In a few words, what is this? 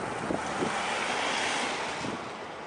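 jet engine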